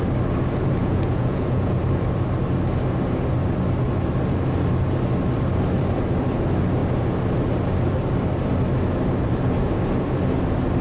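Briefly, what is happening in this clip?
Car driving at motorway speed, heard from inside the cabin: a steady low engine drone under constant road and tyre noise.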